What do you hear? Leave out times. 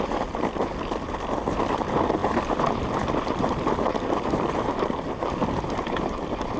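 Mountain bike rolling along a snow-covered track.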